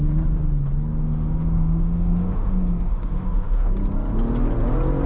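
Ford Bronco Raptor's 3.0-litre twin-turbo V6, heard from inside the cabin, pulling with its pitch rising, dipping about two seconds in, then climbing again near the end. Light knocks and rattles from the body and suspension come through as it drives over rough, bumpy dirt.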